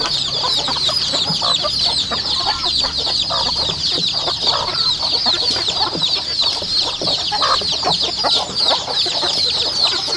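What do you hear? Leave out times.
A crowd of chicks peeping without pause, a dense chorus of short, high cheeps.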